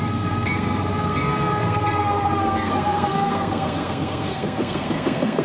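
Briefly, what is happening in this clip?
Freight train passing close by.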